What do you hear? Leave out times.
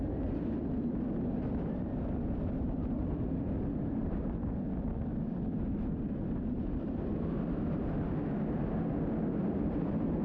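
Bolliger & Mabillard sit-down steel roller coaster train running its course at speed: a loud, steady rush of wind over the microphone mixed with the train's low roar on the track.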